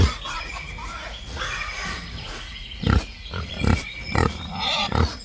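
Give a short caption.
Wild boar and piglets grunting.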